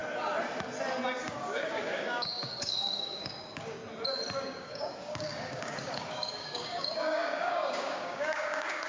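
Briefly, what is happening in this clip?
Basketball game on a hardwood gym floor: a ball bouncing repeatedly as it is dribbled, sneakers squeaking in short high chirps, and players' voices calling out.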